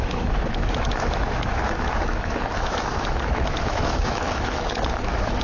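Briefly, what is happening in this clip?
Mountain bike rolling over a rough track: steady tyre noise with constant small rattles and clicks from the bike, under a heavy wind rumble on the microphone.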